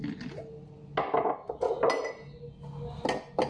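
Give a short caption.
Dishes being washed by hand at a sink: glasses and plates clinking and knocking against each other in irregular bursts, with scrubbing and water sounds in between.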